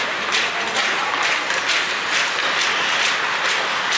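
Rink sound of an ice hockey game in play: a steady wash of noise with sharp hits repeating about three times a second.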